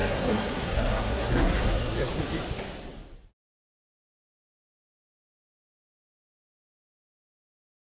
Wurde nach einer Minute von dem Platzt gewiesen.
Rue de Essarts, Dakar, Senegal, 24 May 2004